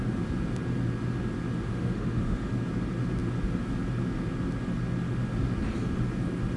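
Steady low background rumble with a faint, steady high hum.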